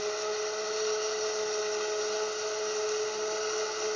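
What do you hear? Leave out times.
Self-propelled forage harvester chopping maize, with the tractor and trailer running alongside: a steady high-pitched machine whine that slowly grows louder as they approach.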